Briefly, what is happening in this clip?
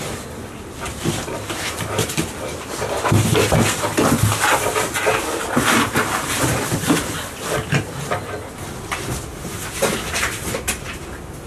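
Two-month-old Golden Retriever puppies whimpering and yipping as they play, with scuffling.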